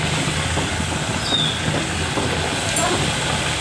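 Samosas deep-frying in hot oil: a steady sizzle as the oil bubbles around them, with a sharp click about three seconds in.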